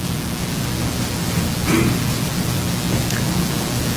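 Steady hiss with a low electrical hum from the courtroom microphone feed, the noisy audio that the uploader blames on the courtroom mics. A faint short sound comes about two seconds in.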